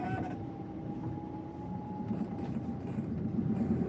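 Car engine and road noise inside the cabin, growing louder toward the end as the car picks up speed in the opening traffic. A brief rising tone sounds right at the start.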